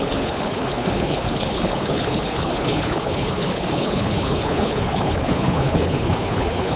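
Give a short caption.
Highlead GA2698 heavy-duty cylinder-bed lockstitch sewing machine running and stitching, a rapid, even mechanical clatter.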